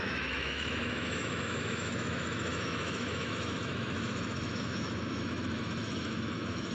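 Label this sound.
motor grader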